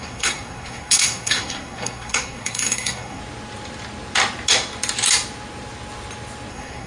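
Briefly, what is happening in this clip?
Irregular sharp metallic clicks and clinks of a wrench working the bolts of a wheelchair's wheel-lock bracket as they are tightened, some in quick clusters, with short pauses between.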